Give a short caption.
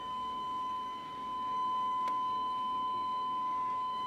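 Pickup cab warning tone sounding steadily while the door stands open.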